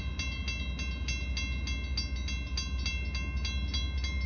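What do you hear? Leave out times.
Railroad grade-crossing bell ringing continuously and rapidly while the crossing signals are active, over the low, steady rumble of approaching diesel locomotives, a GE AC44C6M and ET44AC, hauling an empty coal train.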